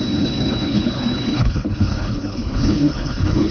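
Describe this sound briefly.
Cordless drill with a quarter-inch bit boring through a boat console.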